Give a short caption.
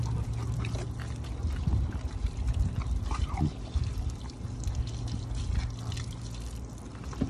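Garden hose spraying water onto a dog's wet coat and the concrete, a steady splashing patter.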